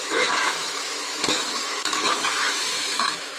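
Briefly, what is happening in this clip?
Sliced tomatoes, onions and green chillies sizzling in hot butter and oil while being stirred.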